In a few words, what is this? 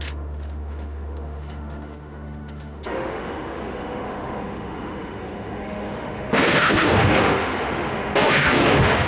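helicopter gunfire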